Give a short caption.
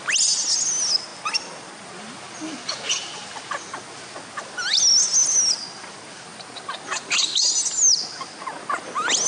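Newborn macaque crying.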